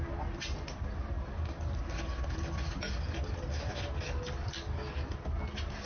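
Close-miked eating: scattered sharp clicks of wooden chopsticks against a ceramic rice bowl, with chewing, over a steady low hum.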